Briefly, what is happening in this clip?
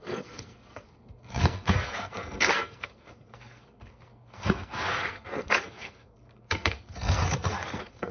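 Kitchen knife chopping crisp romaine lettuce on a cutting board.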